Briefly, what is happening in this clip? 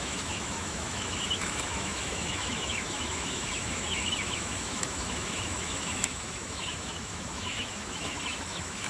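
A steady, high-pitched insect drone runs throughout.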